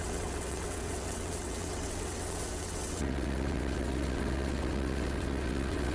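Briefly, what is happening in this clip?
RK 24 subcompact tractor's diesel engine running steadily while its loader bucket tips out gravel, with stones pouring and rattling.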